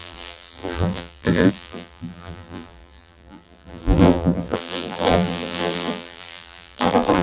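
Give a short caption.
Unboxing sounds of a canister vacuum cleaner: cardboard flaps and packing rustling, plastic wrapping crinkling, and the vacuum's hard plastic parts knocking and clattering as they are handled, in irregular bursts.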